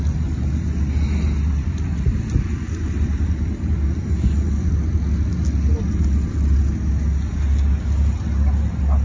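A steady low rumble that flutters in strength, with no clear pitched sound or sharp knocks over it.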